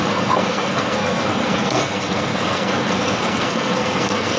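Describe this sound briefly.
Steady rushing noise at a gas stovetop, with a few light knocks.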